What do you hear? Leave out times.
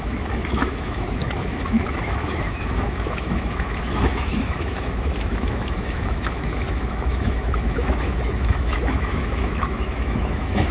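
Waterside harbour ambience.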